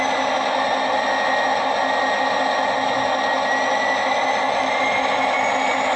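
HO scale model diesel locomotive sound decoder playing a diesel engine running through its small onboard speaker: a steady, hissy hum with a faint whine that falls and then rises in pitch.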